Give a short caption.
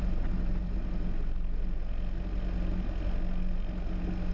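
Single-engine Cessna's piston engine and propeller running at low taxi power, a steady drone.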